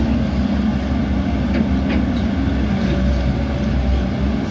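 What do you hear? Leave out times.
Crawler bulldozer's diesel engine running steadily, with the tracks clanking and several sharp metal clanks scattered through.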